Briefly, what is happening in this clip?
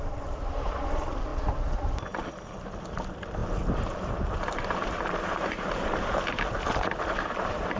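Wind buffeting a bare, unmuffled microphone on a moving fat-tyre electric bike, mixed with tyre noise.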